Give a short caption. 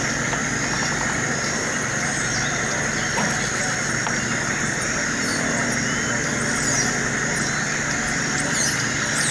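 Rural outdoor ambience: a steady, high-pitched chorus with short bird chirps and whistles scattered through it.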